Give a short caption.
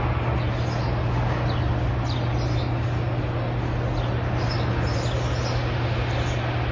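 Low, steady rumble of a double-stack intermodal freight train's last cars rolling away.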